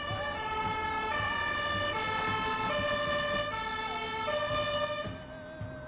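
Two-tone sirens of fire engines approaching, several overlapping, their high and low notes alternating about once a second. They fall off somewhat near the end.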